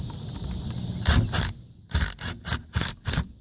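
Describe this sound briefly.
Cordless drill-driver driving a masonry screw through a solar-panel bracket into a pre-drilled concrete block, in short trigger bursts.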